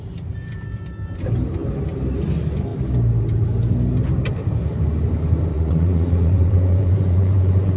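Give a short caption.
Car engine and tyre noise heard from inside the cabin while driving.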